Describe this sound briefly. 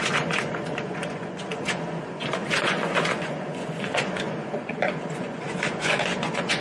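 Plastic food sachets crinkling and crackling irregularly in the hands as they are squeezed and opened over a pot, the pickled bamboo shoot sachet being emptied into the soup.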